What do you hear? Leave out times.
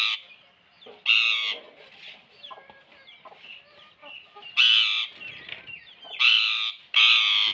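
Caged rose-ringed parakeets screeching.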